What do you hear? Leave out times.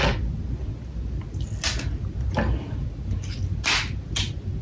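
Crab-leg shells snapped and cracked apart by hand: a few separate sharp snaps.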